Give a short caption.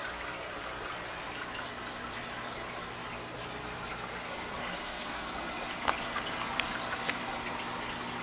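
Aquarium air pumps humming while their air diffusers and the tank's filters keep up a steady bubbling and splashing of water.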